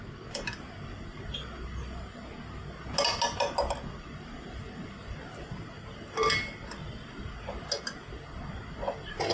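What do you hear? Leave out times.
Quail eggs clinking against the bottom of a glass pot of water as they are set in, a quick run of glassy clicks.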